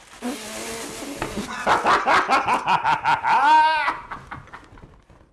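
Rustling as a cardboard shoe box is opened, then a man's laughter in quick pulses that peaks in a high, loud hoot about three and a half seconds in and fades away near the end.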